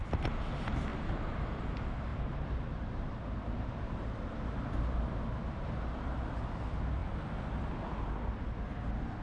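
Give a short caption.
Street traffic noise: a steady rumble of road vehicles passing.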